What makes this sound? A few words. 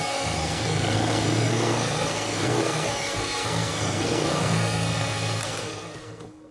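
electric mixer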